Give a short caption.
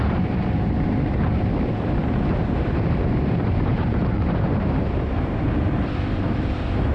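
Yamaha XT250's single-cylinder four-stroke engine running steadily while the motorcycle is ridden, with wind noise over the microphone.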